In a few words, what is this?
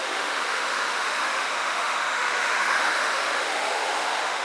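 traffic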